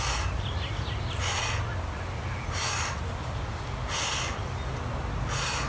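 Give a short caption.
A person breathing in a steady paced rhythm during a breathwork exercise.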